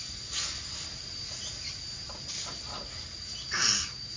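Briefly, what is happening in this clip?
Spatula scraping and stirring egg in a steel wok: several short scrapes.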